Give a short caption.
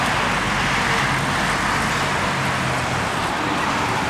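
City street traffic.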